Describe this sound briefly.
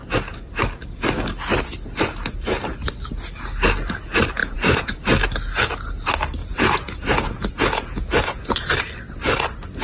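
Fine light gold beach sand being chewed in the mouth.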